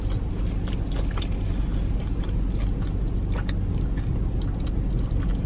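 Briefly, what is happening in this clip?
Close-miked chewing of a Flamin' Hot Cheetos–coated Korean fried cheese dog: many small, crisp crunches and mouth clicks, over a steady low hum.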